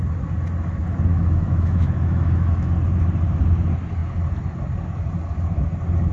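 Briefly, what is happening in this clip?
2022 Ram 2500's 6.7-litre Cummins turbo-diesel inline-six idling steadily, a low, even rumble.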